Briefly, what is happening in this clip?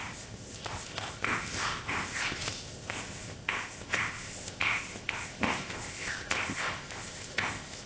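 Dry drawing strokes scraping and rubbing across a large sheet of paper on a wall, coming in quick irregular runs of short scratches.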